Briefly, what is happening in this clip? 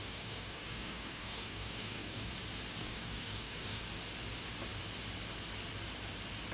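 Steady hiss of air and paint spraying from a double-action, suction-feed airbrush.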